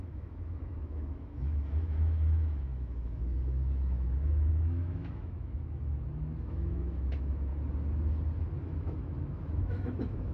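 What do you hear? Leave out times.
Interior running noise of a KTM-23 (71-623) tram under way: a steady low rumble of wheels on rails and the traction drive.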